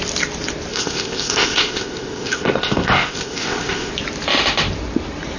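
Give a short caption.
Crisp crunching of a croffle (croissant-dough waffle) being bitten and chewed: scattered crackles.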